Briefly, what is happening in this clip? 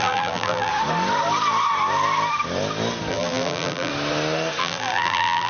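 Car engine revving hard and dropping back again and again as it is driven flat out through tight turns, with tyre squeal several times along the way.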